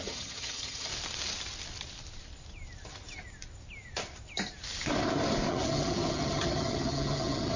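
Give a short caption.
Soft food-prep handling.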